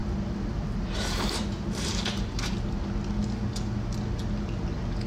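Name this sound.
eating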